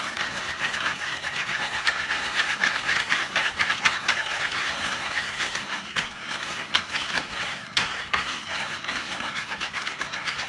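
Ice and salt rattling and crunching inside a plastic zip-top bag as it is shaken hard by hand to freeze an ice cream mix in a smaller bag inside: a continuous fast clattering rattle with plastic crinkling.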